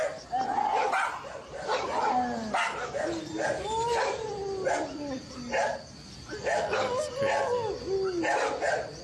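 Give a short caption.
Dogs barking frantically with high yips, between them drawn-out gliding cries that rise and fall, heard through a phone speaker. The sender takes the wailing for La Llorona.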